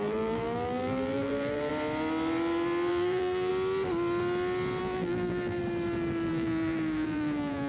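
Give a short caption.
Kawasaki ZX-10R's inline-four engine at high revs on a racetrack, heard from the bike itself with wind noise underneath.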